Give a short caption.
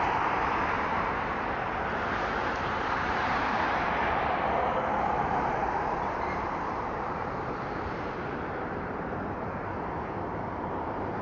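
Twin Rolls-Royce Trent 772B turbofans of an Airbus A330 MRTT tanker running at taxi power.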